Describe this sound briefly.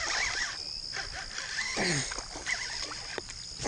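Baitcasting reel being cranked and handled while fighting a hooked fish, with scattered clicks, over a steady high insect drone.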